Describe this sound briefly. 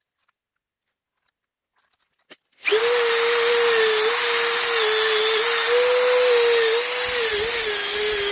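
Handheld rotary tool with a small thin disc spinning at high speed against the metal housing of an EGR valve. Its steady high whine dips briefly in pitch each time the disc is pressed to the metal.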